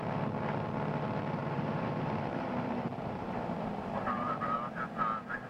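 Twin piston aircraft engines running steadily at run-up power, heard from inside the cockpit, just after the magneto check. A wavering higher-pitched sound joins the engine noise from about four seconds in.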